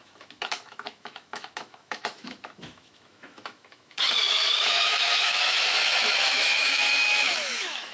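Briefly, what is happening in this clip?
Cordless drill-driver whining as it backs screws out of a stereo's hardboard back panel.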